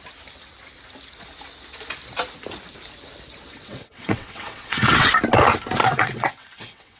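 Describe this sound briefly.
Armfuls of split firewood dropped into a brick-lined pit, clattering and thudding onto the wood and ash at the bottom in four separate bursts.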